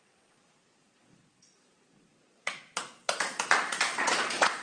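A quiet pause, then a small audience starts clapping about two and a half seconds in: two single claps, then steady applause.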